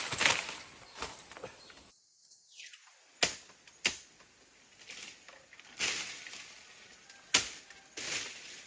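Undergrowth and bamboo being hacked and trampled: rustling and knocks at first, then a few sharp single knocks a second or two apart. Near the end comes a steady faint outdoor hiss.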